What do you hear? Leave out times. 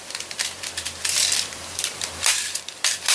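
Plastic toy Storm Halberd being swung and spun by hand: a rapid, irregular string of sharp plastic clicks and rattles mixed with short hissing swishes over a steady background hiss.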